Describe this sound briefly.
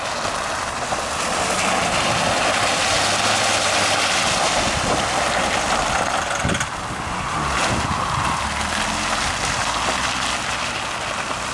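First-generation Toyota RAV4 engine revving up and down as the car slides sideways through mud, with tyre and mud noise.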